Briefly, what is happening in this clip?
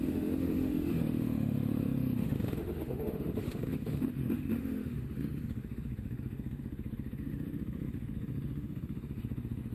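KTM 500 EXC single-cylinder four-stroke dirt bike engine running under the rider, its pitch rising and falling with the throttle.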